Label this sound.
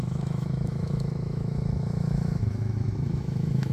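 dirt bike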